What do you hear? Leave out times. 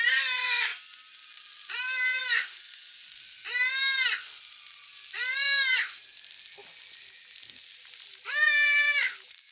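Badly injured deer bleating in distress.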